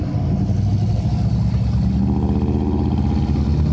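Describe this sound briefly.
Pickup truck engines straining against each other through a tow chain.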